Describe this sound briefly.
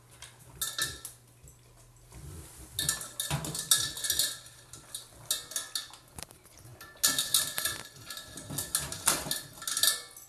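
Dog eating dry food from a stainless steel bowl: bursts of clattering as the food and its muzzle knock against the metal bowl, which rings briefly, with quieter stretches between.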